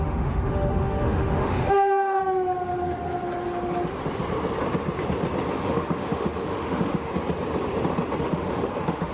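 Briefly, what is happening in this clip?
WDM-3A diesel locomotive passing at speed: its engine rumbles.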